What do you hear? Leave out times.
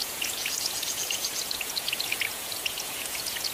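Water trickling and splashing over rocks.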